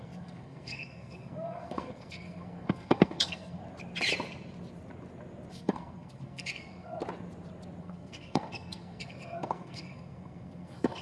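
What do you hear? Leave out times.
Tennis ball bouncing on a hard court and struck by rackets.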